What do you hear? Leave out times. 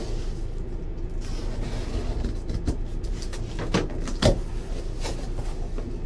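Corrugated cardboard case opened by hand: the flaps are folded back and the boxes inside shifted, giving scattered scrapes, rustles and knocks over a steady low hum.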